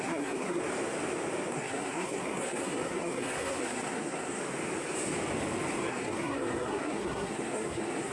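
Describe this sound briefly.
R62A subway car heard from inside, running on the rails with a steady rumble and clatter of wheels on track.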